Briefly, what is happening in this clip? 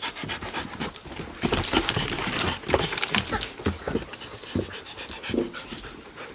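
Dogs playing on a wooden deck: paws scrabbling and nails clicking on the wet boards, with panting, in busy spells.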